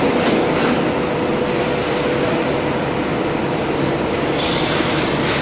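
Steady machinery noise on an aluminium foundry floor where a furnace-charging forklift is working. A faint steady hum runs through the first half, and a hiss comes up louder near the end.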